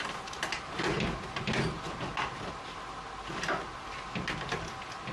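Scattered clicks and knocks of hands working parts in a car's engine bay: about eight short, sharp knocks, the loudest about a second and nearly two seconds in.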